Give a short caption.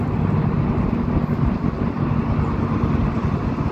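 Steady low rumble of an approaching freight train's diesel locomotives.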